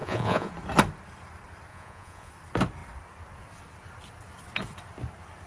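Cast aluminium engine mounts being handled, knocking and clicking against each other and the surface: a rustle of handling near the start, a sharp knock about half a second in, another about two and a half seconds in, and fainter clicks later.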